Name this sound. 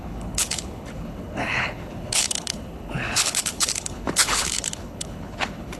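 fishing reel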